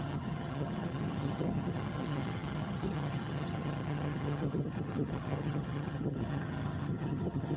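Riding noise from a motorcycle on the road: the engine running steadily under a low, fluttering wind rumble on the microphone.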